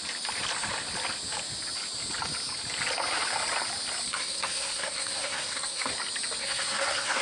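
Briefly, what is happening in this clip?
Paddle strokes and water sloshing around a stand-up paddleboard gliding on calm water, under a steady, high-pitched insect chorus from the marsh at dusk.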